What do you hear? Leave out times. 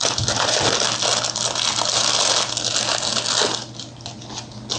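Plastic packaging and bubble wrap crinkling and rustling as a hand rummages through bagged 3D-printer parts.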